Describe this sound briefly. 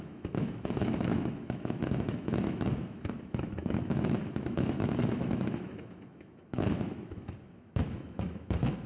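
Fireworks display.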